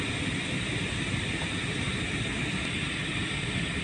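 Steady cabin noise of an airliner in flight: engine and airflow noise heard from inside the passenger cabin, a deep, even drone with a hiss over it.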